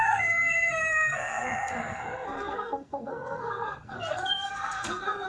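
A rooster crows, one long call of about three seconds. Softer clucking follows.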